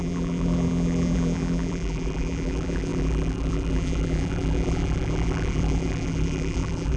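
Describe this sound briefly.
CFMoto ATV engine running as the quad is ridden along a rough dirt trail, its pitch falling and rising as the throttle is eased off and opened again.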